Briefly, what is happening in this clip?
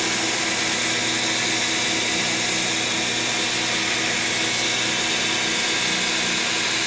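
Metal lathe: handling clicks and knocks as the part is seated in the collet.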